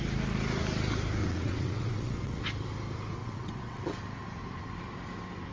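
A road vehicle passing and moving away: a steady engine and road noise that slowly fades, with a faint click or two.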